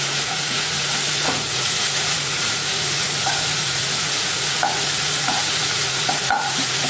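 Boiled drumstick leaves sizzling softly in a nonstick kadai as their remaining moisture cooks off, stirred with a wooden spatula that scrapes along the pan. A few light taps of the spatula on the pan, the sharpest about six seconds in.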